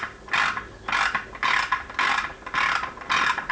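A steady run of short mechanical rasps, about two a second, like a ratchet or tool being worked in repeated strokes.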